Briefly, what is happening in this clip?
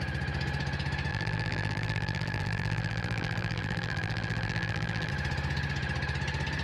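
Engine of a motorized outrigger boat running steadily under way while towing, heard loud from on board.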